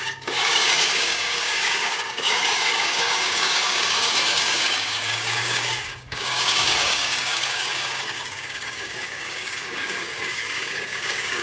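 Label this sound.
reel mower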